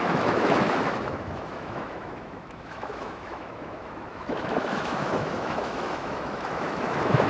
Saint-Jean-Cap-Ferrat, France - Gentle waves at Cap Ferrat
Recorded w/ a ZOOM H1